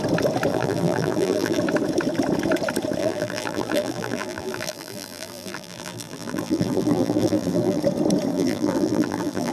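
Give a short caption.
Scuba diver breathing through a demand regulator, heard underwater: a short high hiss on each inhale.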